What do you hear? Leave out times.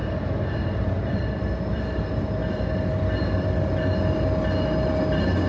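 Tri-Rail commuter train with bilevel coaches approaching and rolling past.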